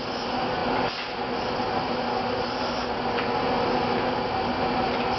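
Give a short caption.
Motoman SDA10 dual-arm robot's servo motors and gear drives whirring steadily as its arms move, with a hum of several steady tones.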